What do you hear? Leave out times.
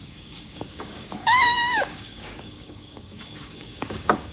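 Two cats play-fighting.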